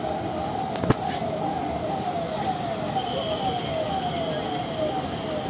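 Vehicle siren in a passing motorcade, sounding a short falling tone over and over, about two a second, over the steady noise of the convoy's vehicles. A single sharp knock comes about a second in.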